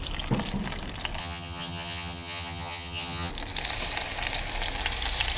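Hot oil frying fish fillets in a pan with a light crackle. About three and a half seconds in, a battered King George whiting fillet goes into the oil and it turns to a louder, steady sizzle.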